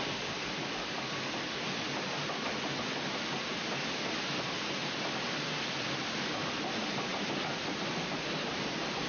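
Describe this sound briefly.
A river-rapids raft climbing the ride's conveyor lift ramp.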